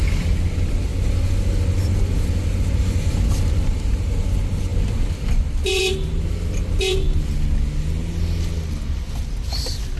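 A car's engine and road rumble run steadily on a steep uphill drive, and a car horn toots twice, short and about a second apart, a little past the middle.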